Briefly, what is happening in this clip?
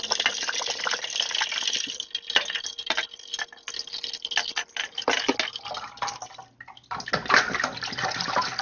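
Thick padek (fermented fish sauce) pouring out of upturned bottles and splashing into a large metal stock pot of liquid, in uneven splashy spurts that ease off briefly a couple of times.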